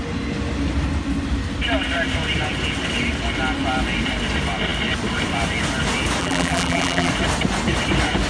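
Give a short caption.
Freight train of autorack cars rolling past with a steady heavy rumble of wheels on rail.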